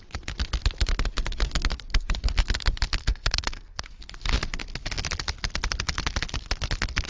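A rapid, irregular clatter of clicks and cracks, many each second, easing briefly about three and a half seconds in.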